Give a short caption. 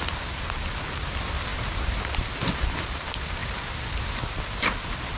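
Heavy rain pouring steadily.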